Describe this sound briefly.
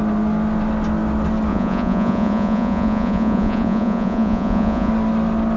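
Peugeot 205 Rallye Group A's 1.3-litre four-cylinder engine driven hard on a rally stage.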